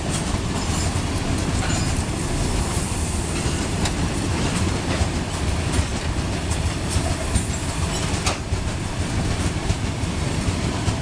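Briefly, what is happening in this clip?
Freight train led by an EMD G22CU diesel locomotive passing close by, with steady heavy rumble.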